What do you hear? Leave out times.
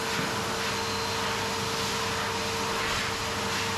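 High-velocity pet dryer (forced-air dog blower) running steadily, blowing a loud rush of air through a Bernese mountain dog's thick coat.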